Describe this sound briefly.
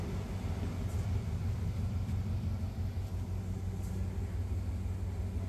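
Twin Cummins LTA50L V16 diesel engines of a GE locomotive idling, a steady low drone that holds even throughout.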